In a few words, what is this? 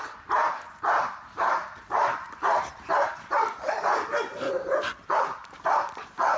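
dog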